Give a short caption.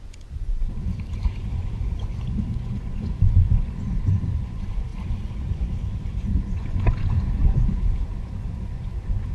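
Kayak moving through dense lily pads: water swishing and the hull brushing through the pads, with a few sharp clicks.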